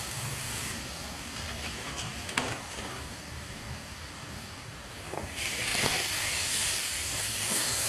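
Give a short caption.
Hot stones hissing and sizzling in water inside a plastic bag: stone boiling, the rocks' heat turning water to steam.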